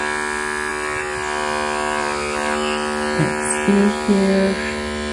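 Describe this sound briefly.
Andis Envy Li cordless hair clipper's rotary motor running steadily with an even electric hum, its blade buzzing.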